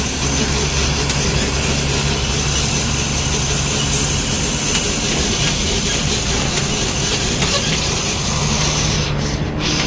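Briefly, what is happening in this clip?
Old Ashok Leyland tractor-trailer truck's diesel engine running steadily as the rig drives along, with road and wind noise, heard from the trailer just behind the cab.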